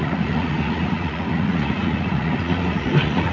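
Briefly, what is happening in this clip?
Hyundai crawler excavator's diesel engine running steadily under load while it works, with scattered knocks and scrapes of broken concrete slabs being moved by the bucket.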